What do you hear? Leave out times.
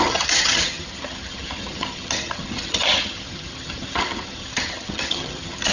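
Light, irregular clicks and taps, about ten of them, as trimmer attachments are pushed into and set down in their stand.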